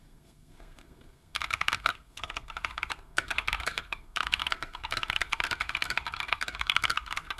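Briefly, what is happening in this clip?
Fast typing on a modded Epomaker TH66 mechanical keyboard with lubed Gazzew Boba U4T tactile switches, PE foam and tape mods, and dye-sublimated PBT XDA keycaps, giving a thocky keystroke sound. A few light key presses come first.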